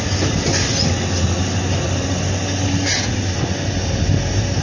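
Heavy diesel engine running steadily with a low, even hum, with two short hissing bursts about a second in and about three seconds in.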